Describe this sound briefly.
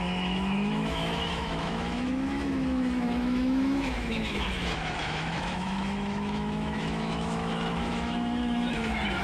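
Toyota AE86 Corolla with a BEAMS four-cylinder engine, drifting on a wet track.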